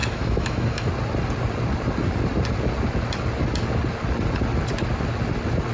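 Metal spoon and fork clinking and scraping on a ceramic plate while eating, with light, irregular clicks, over a steady background hum.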